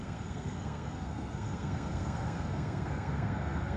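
Light single-engine propeller airplane climbing out at takeoff power, its engine and propeller growing steadily louder as it draws nearer.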